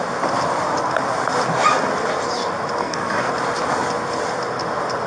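Two sharp clicks about a third of a second apart, roughly one and a half seconds in, over steady background hiss and faint handling noise.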